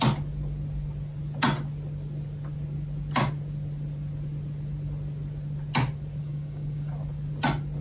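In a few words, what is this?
signal generator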